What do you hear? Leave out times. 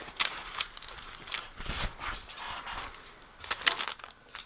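Paper towel crinkling and rustling as it is handled, with scattered light clicks.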